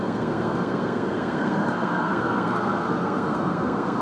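Steady running noise inside the passenger cabin of a 500 series Shinkansen train: an even rumble and rush with no breaks.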